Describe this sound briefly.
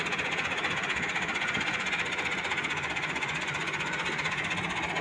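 Massey Ferguson 385 tractor's four-cylinder diesel engine running steadily at low revs while the tractor moves its loaded trolley.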